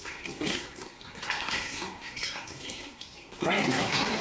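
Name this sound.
sink water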